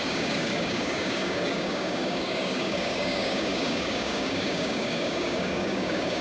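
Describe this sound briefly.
Freight train's autorack cars rolling past: a loud, steady noise of steel wheels running on the rails.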